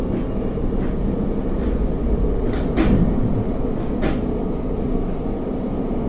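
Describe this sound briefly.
Running sound inside a JR 733 series electric train car.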